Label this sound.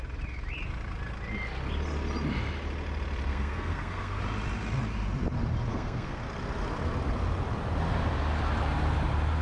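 birds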